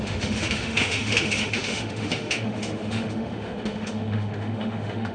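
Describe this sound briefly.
Armoured vehicles' engines running, a steady low hum with a constant pitch.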